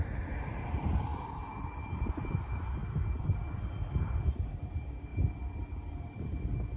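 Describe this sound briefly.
Distant Norfolk Southern diesel freight locomotives working up the grade: a steady low rumble, with gusts of wind buffeting the microphone.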